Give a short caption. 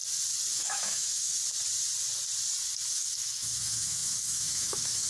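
Sliced raw aathandangai deep-frying in hot oil in a wide metal kadai: a steady sizzle, with a few light clicks and scrapes of a slotted ladle stirring the slices.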